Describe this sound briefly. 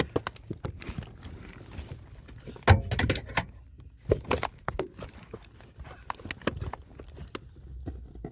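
Clatter and knocks of tools and objects being handled in a car's trunk.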